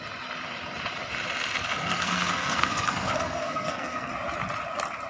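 A small Suzuki hatchback car driving past at low speed on a dirt road: engine running with tyre noise on the loose surface. It grows louder as the car comes close, about two seconds in, then eases off.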